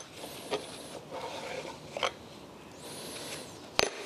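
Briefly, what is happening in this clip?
Gloved hands rubbing and scraping on a rusty starter motor's housing, with a few sharp metal clicks as a nut and long through-bolts are laid on the bench.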